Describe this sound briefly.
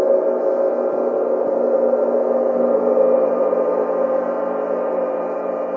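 Flat rimless gong played with a mallet, building a howling wash of many overlapping tones.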